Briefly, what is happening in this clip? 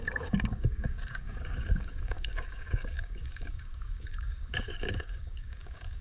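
Muffled underwater sound through a camera housing.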